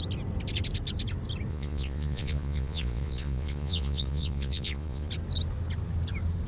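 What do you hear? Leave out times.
Small birds chirping in rapid, overlapping short calls, over a steady low rumble.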